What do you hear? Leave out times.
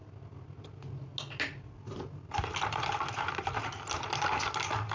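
Makeup brushes being swished and rubbed by hand in a plastic tub of soapy water, a dense clattering and splashing of brush handles and water.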